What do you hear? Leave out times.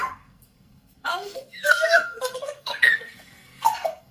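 African grey parrot vocalising in a string of short, speech-like calls.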